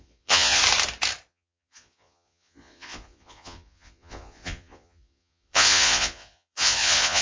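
Cordless impact wrench hammering in three loud bursts of about a second each, breaking the cylinder-head fasteners loose on a Kohler CH18 V-twin. Lighter clicks and rattles of the socket and extension come between the bursts.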